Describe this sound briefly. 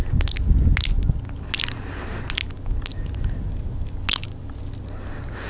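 Close-miked kisses and wet lip smacks made right against the microphones of a Tascam recorder, about ten of them at irregular intervals.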